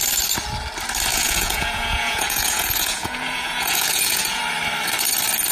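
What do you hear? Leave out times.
Handheld jackhammer breaking up rocky ground, running in long steady runs.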